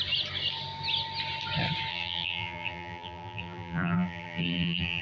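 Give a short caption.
Several young chicks peeping.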